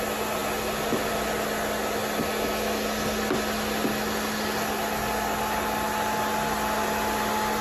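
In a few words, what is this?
hair dryer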